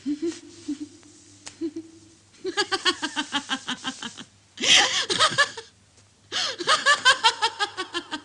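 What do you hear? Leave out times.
A person laughing in three runs of quick 'ha-ha' pulses that fall in pitch.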